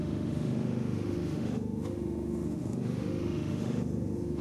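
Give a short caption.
A steady low mechanical hum, like an engine running, unchanging throughout.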